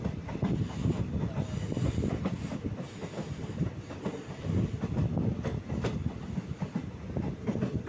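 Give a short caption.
Wheels and bogies of an ICF passenger coach running over the track: a dense, irregular clatter over a low rumble, heard from the open coach doorway.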